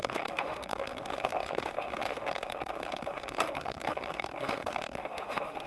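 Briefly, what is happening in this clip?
Ride noise picked up by an action camera mounted on a bicycle's handlebars: a steady rush with many small knocks and rattles from road vibration.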